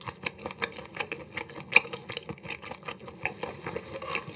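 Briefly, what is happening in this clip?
Gloved fingers peeling the soft shells of cooked ghost shrimp, a dense run of small wet crackles, clicks and tearing.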